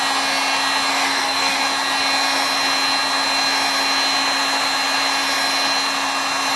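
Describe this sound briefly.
Heat gun running steadily, a blowing rush of air with a steady motor hum and whine.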